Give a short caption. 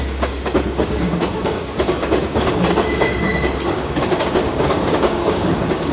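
JR 115 series electric train running past close by.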